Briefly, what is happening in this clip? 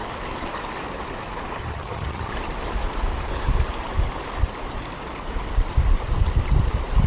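River water flowing and lapping over the stones at the bank in a steady rush.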